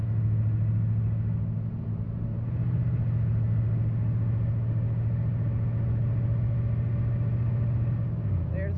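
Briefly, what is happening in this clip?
Ford Bronco heard from inside the cabin while driving on a wet, flooded highway: a low, steady engine and road hum over the hiss of tyres on the wet road.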